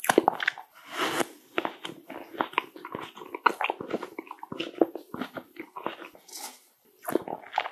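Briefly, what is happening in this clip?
Close-miked chewing of green tea ice cream, a dense run of irregular small mouth clicks and smacks.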